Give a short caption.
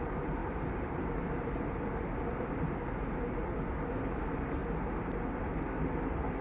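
Steady cabin noise of an airliner in cruise: engine and airflow noise heard from inside the passenger cabin, even and unbroken.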